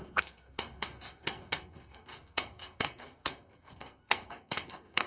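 Tin snips cutting through galvanised 6 mm welded wire mesh, one sharp click as each wire is snapped. The clicks come about two or three a second, with a short pause past the middle.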